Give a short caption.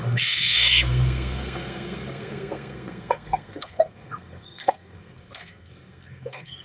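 Chickens foraging: a run of sharp clicks and taps from pecking among coconut husks.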